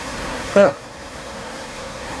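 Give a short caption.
Steady rush of flowing water, an even hiss-like noise.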